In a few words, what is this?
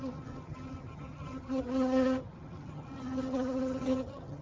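bee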